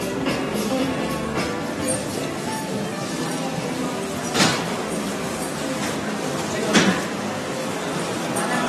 dessau - dessaucenter interior
shoping center, dessau, einkaufcenter, dessaucenter, innen, parkhaus, parking
29 October 2010, ~18:00